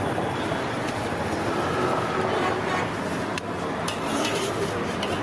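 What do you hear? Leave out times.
Steady street traffic noise mixed with the scraping of a perforated iron skimmer stirring popcorn and sand in a wide iron pan.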